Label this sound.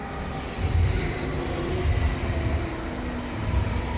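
train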